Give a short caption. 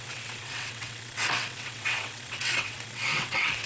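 Pencil scratching short marking lines across pine boards: a series of brief scratchy strokes spaced irregularly.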